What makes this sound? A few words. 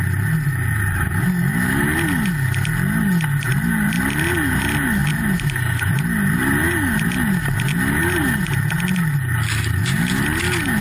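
snowmobile engine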